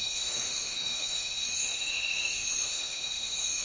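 Chorus of night insects in the forest: a steady, shrill trilling held at several high pitches at once.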